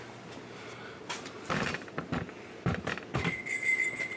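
Workshop handling noise: a few dull knocks and clicks, then a steady high-pitched tone for about a second near the end.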